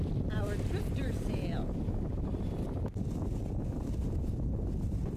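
Steady wind noise on a phone's microphone aboard a sailing boat, with a brief stretch of indistinct voice about half a second in.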